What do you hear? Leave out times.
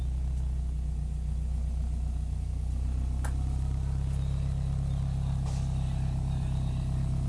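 Turbocharged Subaru flat-four with equal-length headers, a catless 3-inch downpipe and a Dynomax Ultra Flow muffler, idling steadily at the exhaust.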